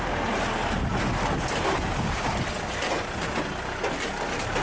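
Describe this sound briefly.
Vehicle driving on a rough dirt hill road, heard from on board: steady engine and road noise with frequent knocks and rattles.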